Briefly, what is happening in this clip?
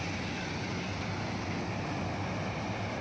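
Passenger train coaches rolling across a steel truss railway bridge: a loud, steady rumble and clatter of wheels on rails.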